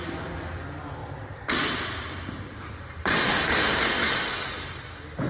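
A heavy dumbbell thudding on the gym floor three times, about two seconds apart, each thud ringing on in the hall, as it touches down at the bottom of each dumbbell snatch rep.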